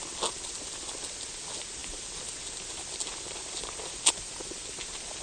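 Sounds from below ground recorded inside the soil: a steady hiss with many faint scattered clicks and scratches from soil life and soil processes, and one sharp, louder click about four seconds in.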